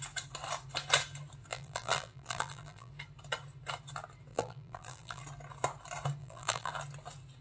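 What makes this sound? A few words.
foil tray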